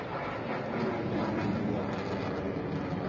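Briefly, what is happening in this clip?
Delta-wing military jet flying past.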